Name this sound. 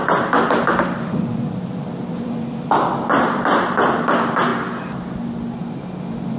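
table tennis ball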